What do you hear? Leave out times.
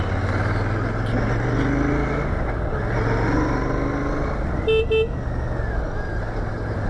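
Royal Enfield Shotgun 650's 648 cc parallel-twin engine running steadily at cruising speed on the move, mixed with wind and road noise.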